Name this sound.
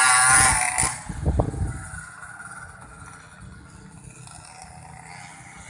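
motorbike engine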